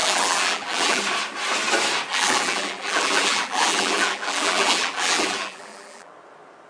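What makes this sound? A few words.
scraping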